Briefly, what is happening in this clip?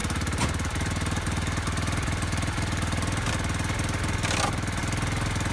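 Quadzilla 450 quad bike's single-cylinder four-stroke engine running steadily, with a few sharp clicks scattered through.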